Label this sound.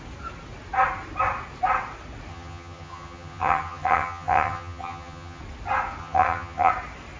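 dog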